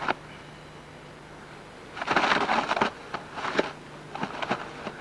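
Short bursts of crackling, scraping rustle as a carp is handled on an inflatable, about a second at the start, again about two seconds in and twice more near the end, over a steady tape hiss.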